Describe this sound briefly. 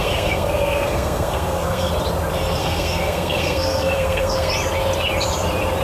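Songbirds chirping and calling over a steady low rumble of wind.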